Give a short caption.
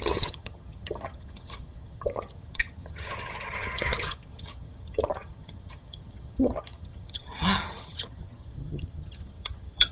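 Close-miked eating sounds: crisp crunching and wet chewing of fresh cabbage kimchi.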